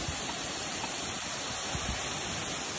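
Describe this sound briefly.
High waterfall pouring into its plunge pool: a loud, steady rush of falling water.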